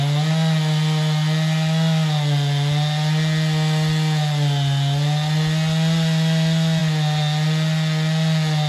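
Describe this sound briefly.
Two-stroke chainsaw running at full throttle, cutting into a standing tree trunk. The engine pitch sags and recovers again and again as the chain bites into the wood.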